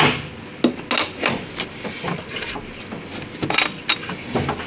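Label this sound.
hand tools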